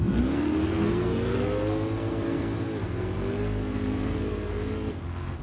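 Mud-drag 4x4 truck launching at full throttle down the mud pit, its engine pitch climbing steeply, dipping once about two and a half seconds in, then climbing again. The engine drops away about four and a half seconds in.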